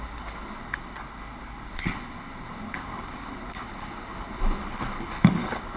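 Disposable lighter worked at the end of a nylon cord to seal it by melting: a soft gas hiss with one loud sharp click about two seconds in, and a few lighter clicks after. Near the end come the rustle of cords being handled and a light thump.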